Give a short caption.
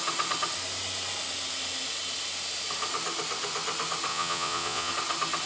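Belt grinder running with a steel blade pressed against the abrasive belt in two rasping spells.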